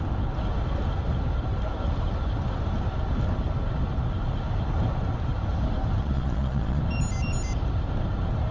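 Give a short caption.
Steady wind and road rumble on a bike-mounted action camera's microphone while cycling.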